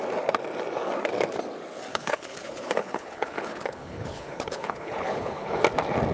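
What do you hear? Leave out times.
Skateboard wheels rolling over concrete in a continuous rumble, with sharp knocks from the board now and then.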